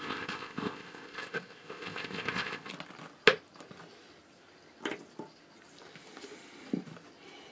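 Rustling and light clicking of rolled-newspaper weaving tubes being handled and tucked into a woven base, with one sharp tap about three seconds in and two softer taps later.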